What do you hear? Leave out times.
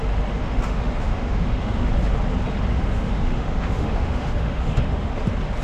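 Steady engine and road noise of a vehicle driving on a rough dirt road, heard by someone riding on it, with a few faint knocks.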